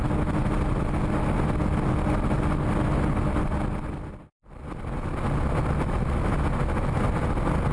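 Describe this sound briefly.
Jaguar F-Type S's supercharged 3.0-litre V6 holding about 6,000 rpm in seventh gear at around 285 km/h, a steady engine drone under loud wind and tyre roar inside the cabin.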